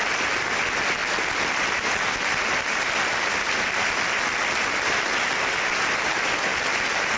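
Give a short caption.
Large audience applauding, a dense, steady clapping that holds at the same level throughout.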